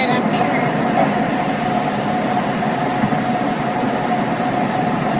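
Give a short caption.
Steady hum of a car heard from inside the cabin, a low engine and road drone with a few faint clicks.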